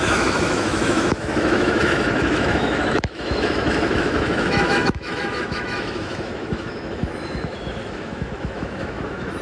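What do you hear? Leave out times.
Busy city street ambience: steady traffic noise and passers-by talking.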